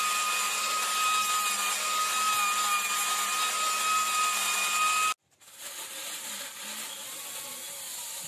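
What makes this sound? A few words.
power sander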